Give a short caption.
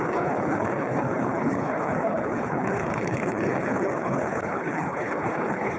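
Busy street ambience: steady traffic noise of vehicle engines, with the voices of a crowd of people mixed in.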